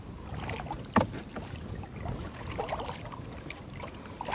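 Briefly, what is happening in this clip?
Water splashing and lapping against the boat's side as a large tarpon is held by its jaw in the water for release.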